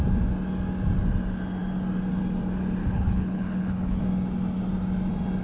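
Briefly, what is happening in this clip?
Wind buffeting a GoPro's microphone during a parasail flight, rough and gusting, louder in bursts a few times, over a steady droning hum from the tow boat's engine below.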